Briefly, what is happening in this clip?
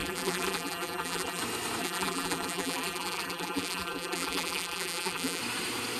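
Countertop blender running on a jar of lemon pieces, mint leaves, sugar and water.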